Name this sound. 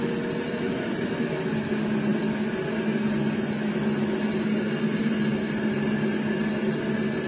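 hydraulic pump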